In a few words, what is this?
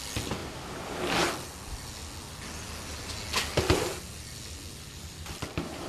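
mountain bike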